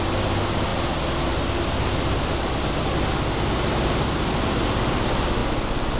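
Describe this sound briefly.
Sunflower seed dehulling and cleaning machinery running, with seed moving through it: a loud, steady, even noise with small shifts in level and no breaks.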